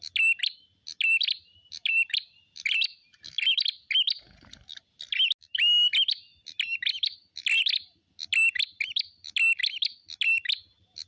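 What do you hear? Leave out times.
Ashy tailorbird (prenjak kepala merah) giving its loud fighting call.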